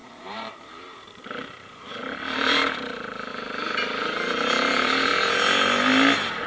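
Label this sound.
dirt bike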